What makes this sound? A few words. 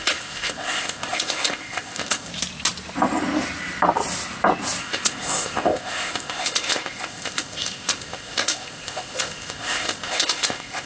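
kitchen work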